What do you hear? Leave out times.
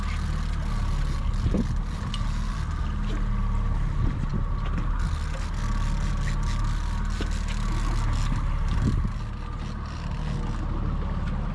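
Fishing boat's motor running steadily, with a haze of water and wind noise over it and now and then a faint knock.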